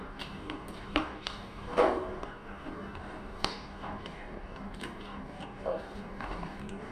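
A person chewing food close to a clip-on microphone: scattered wet mouth clicks and smacks over a steady low hum.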